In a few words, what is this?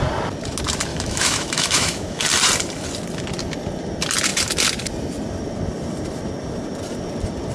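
plastic packet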